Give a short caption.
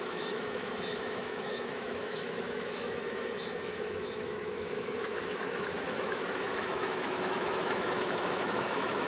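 Kubota ER470 four-row combine harvester running as it cuts lodged rice.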